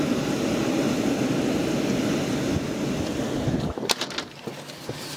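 Blizzard wind of around 65 to 70 mph rushing and buffeting the microphone in a steady low roar. About three and a half seconds in it cuts off sharply, followed by a few sharp clicks and knocks.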